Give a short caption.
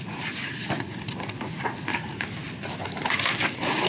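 Mostly near silence.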